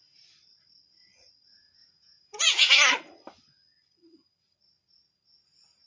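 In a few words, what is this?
cat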